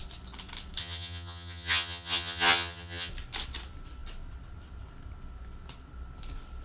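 Hockey card packs and cards being handled: a run of crisp clicks and rustles of card stock and foil wrappers, busiest about two to three seconds in, over a low steady room hum.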